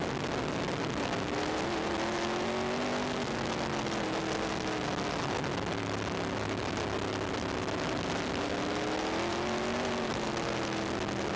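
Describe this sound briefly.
Open-wheel race car's engine running hard, heard from onboard with heavy wind rush over the microphone.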